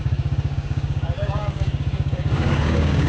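A small motorcycle engine idling with a steady fast putter, growing louder and noisier about two and a half seconds in.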